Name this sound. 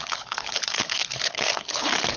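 card pack wrapper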